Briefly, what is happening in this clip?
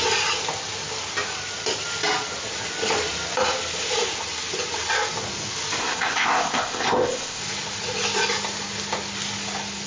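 Metal spoon stirring rice dumplings in a nonstick pot, with repeated scrapes and clicks against the pan over a light frying sizzle.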